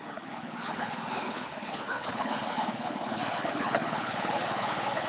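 Outdoor background of indistinct people's voices over the steady running of an engine, with a single sharp click just after the start.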